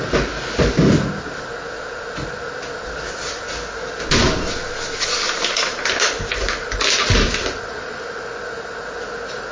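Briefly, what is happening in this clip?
Scattered knocks, clatters and rustles of kitchen things being handled and set down.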